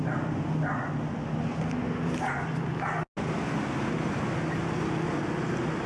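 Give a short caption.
Toy poodle puppies yipping in short, high little barks.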